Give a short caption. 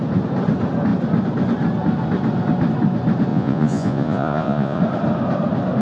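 Football stadium crowd making a steady, dense din throughout.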